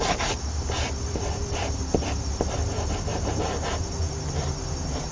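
Chalk pastel rubbing on paper in quick back-and-forth strokes, about five a second at first, then fainter and more spaced out.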